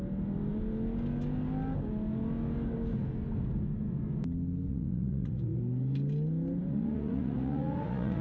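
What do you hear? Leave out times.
Hennessey twin-turbo Audi R8 V10 engine accelerating hard, its pitch climbing in steps through several gears.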